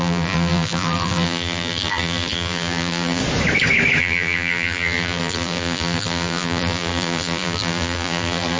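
A bird gives a fast pulsed trill lasting about a second and a half, a little before midway, with a short falling whistle shortly before it. Faint sharp clicks and crunches of someone chewing food are scattered throughout.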